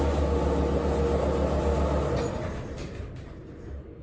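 Schindler 330A hydraulic elevator's single-slide car door closing and the car getting under way, with a strong low hum that eases off about two and a half seconds in.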